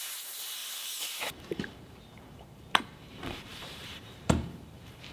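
A compressed-air blow gun hissing steadily, which cuts off suddenly about one and a half seconds in. Then faint rag rubbing on wood, with two sharp ticks.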